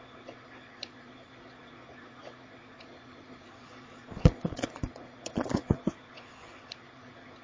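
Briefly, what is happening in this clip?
A low steady hum with scattered faint ticks.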